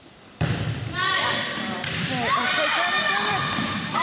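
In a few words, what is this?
volleyball game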